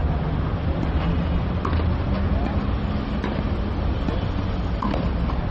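Tennis balls struck with a racket at the net, volleys sounding as sharp pops roughly every one and a half seconds, the last two close together, over steady outdoor background noise.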